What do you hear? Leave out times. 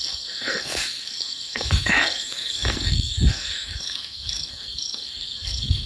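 Insects trilling steadily in a high band.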